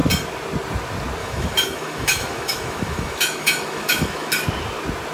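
A metal spoon clinking and scraping lightly against a ceramic plate while eating: a string of short, irregularly spaced clicks.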